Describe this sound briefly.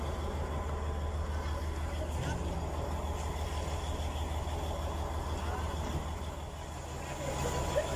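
Small motorboat's engine running with a steady low drone, with voices in the background.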